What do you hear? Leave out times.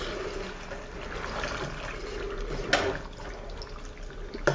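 A wooden spoon folding thick, tomato-sauced stew with egg noodles and vegetables in a pot: wet squelching and stirring, with irregular sharp clicks as the spoon knocks the pot.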